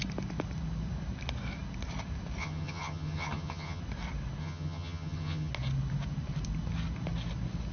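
Screwdriver stirring two-part epoxy in a plastic pill bottle: faint scraping with scattered light clicks as the blade knocks against the plastic.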